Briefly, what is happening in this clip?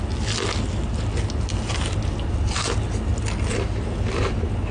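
Biting into and chewing a crispy Bburinkle fried chicken drumstick.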